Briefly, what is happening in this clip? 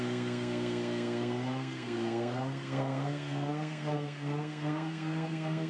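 Kia Sportage's engine running hard at high revs while wading through deep muddy water, wheels churning and splashing.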